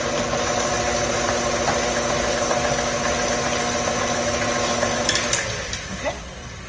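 Tilt-head electric stand mixer running steadily as it beats chocolate cake batter in its steel bowl, a motor hum with a light rattle. It is switched off with a click a little over four and a half seconds in and winds down.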